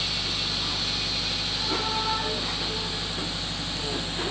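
Cruise boat's engine running steadily under way, a low drone with a steady hiss above it.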